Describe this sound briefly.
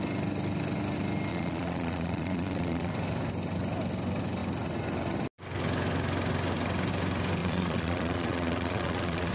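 Small fishing boat's engine running steadily under way.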